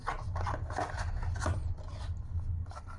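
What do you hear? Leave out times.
Paper leaflets and cardboard packaging being handled.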